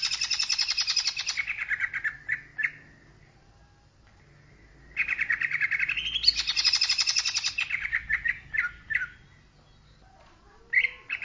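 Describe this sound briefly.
Caged male green leafbird (cucak ijo) singing in rapid-fire, harsh, loud 'tembakan' bursts of tightly packed notes, the style prized in songbird contests.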